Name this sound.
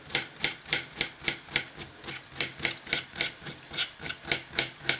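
knife chopping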